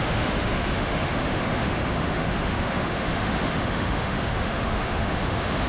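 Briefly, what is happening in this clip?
Small ocean waves breaking and washing up a flat sandy beach.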